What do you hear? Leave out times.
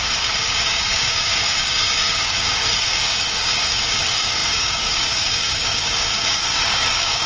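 Litre-class inline-four sport bike running at a steady cruise, mixed with a constant rush of wind over the microphone.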